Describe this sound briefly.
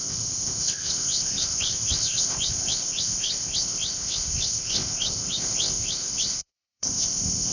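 Insects droning steadily in a high, even chorus.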